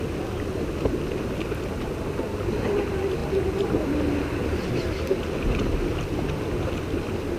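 Steady wash of sea water lapping against a concrete pier, with low rumbling wind noise on the microphone and a couple of faint clicks.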